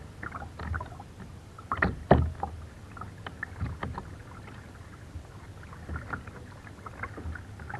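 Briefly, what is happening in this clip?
Kayak paddling on calm water: paddle blades dipping and splashing in irregular strokes over a soft, steady lapping of water.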